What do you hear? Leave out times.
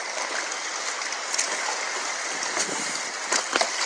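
Small waves washing and lapping against boulders at the water's edge, a steady rushing wash.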